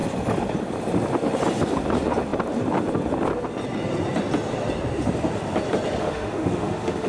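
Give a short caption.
Bernese Oberland Railway electric train pulling away: a rising whine from the traction motors as it picks up speed.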